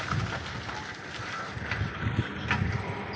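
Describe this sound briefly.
Bicycle being ridden: scattered clicks and rattles from the bike over a patchy low rumble.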